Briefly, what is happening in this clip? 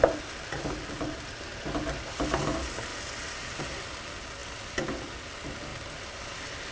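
Sliced cremini mushrooms sizzling in oil in a frying pan, with a utensil knocking and scraping against the pan now and then as they are stirred.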